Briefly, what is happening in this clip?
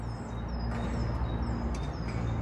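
Street traffic.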